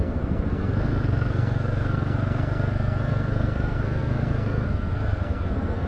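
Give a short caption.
Motorcycle engine running steadily under way, with road and wind noise.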